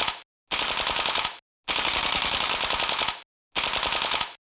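GHK RPK gas blowback airsoft rifle firing in full auto, its heavy bolt cycling with every shot. It makes a fast, even rattle of shots in several short bursts of about a second each, each one cut off abruptly.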